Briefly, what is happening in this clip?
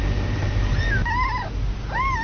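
A newborn kitten mewing faintly.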